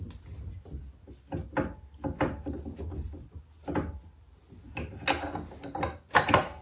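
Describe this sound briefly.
Irregular metal clunks, clicks and scrapes as the steel quill of a 1937 Walker Turner drill press is worked up into the head to engage the spline shaft and feed pinion.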